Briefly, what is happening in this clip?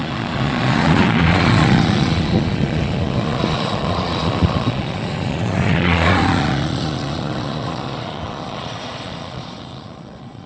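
A motor engine passing by.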